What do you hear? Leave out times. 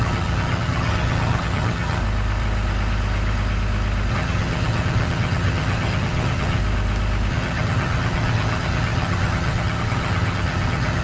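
2003 Dodge pickup's engine idling steadily.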